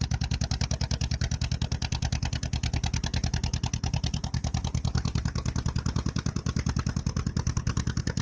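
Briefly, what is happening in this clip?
Motorboat engine running steadily at cruising speed with a rapid, even pulse.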